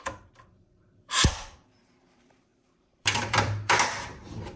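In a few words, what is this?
furniture parts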